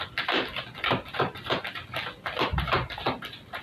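Small deck of cards shuffled hand to hand: a run of soft, irregular card slaps, about three or four a second.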